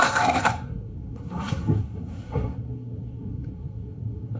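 Kitchen utensils clattering as they are handled for about the first second, then a few quieter knocks and rustles of a kitchen cupboard being searched.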